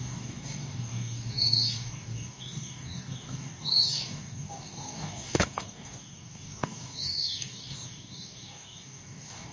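Wild birds calling: short, high downward-sliding chirps every couple of seconds, over a steady high-pitched insect drone. A single sharp tap about five and a half seconds in is the loudest sound.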